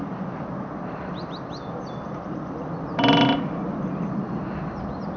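Great spotted woodpecker drumming on a metal TV antenna: one rapid roll of strikes a little past halfway, lasting about a third of a second and ringing with a metallic tone. Faint chirps of small birds sound over a steady low background noise.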